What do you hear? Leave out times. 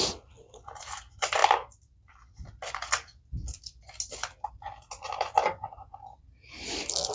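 Irregular metallic clinks, clicks and scrapes of hands working on a clutch pressure plate and flywheel, fitting the steel pressure-plate bolts by hand.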